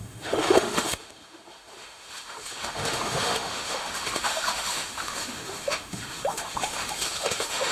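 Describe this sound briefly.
White tiger splashing in a shallow pool, its water sloshing and splattering.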